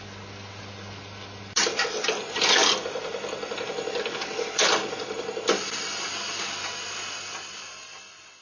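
Jukebox record-changer mechanism working as the record is taken off the turntable. A series of sharp mechanical clicks and clunks starts about one and a half seconds in, and a steady whirring hiss follows, fading out near the end.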